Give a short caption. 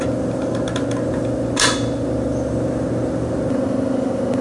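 Full SCBA air cylinder being seated and locked into its backpack frame: a few faint handling clicks.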